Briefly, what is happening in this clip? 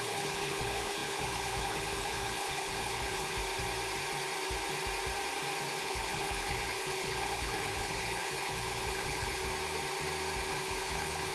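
Cordless drill starting up and spinning a flat glass lapping disc at a steady speed, a steady motor whine. A hair clipper's upper blade is held flat on the paste-coated glass, grinding against it.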